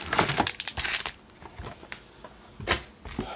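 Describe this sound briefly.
Plastic wrap crackling and tearing as a cardboard trading-card box is unwrapped and opened, with rustling and light knocks as its foil card packs are handled.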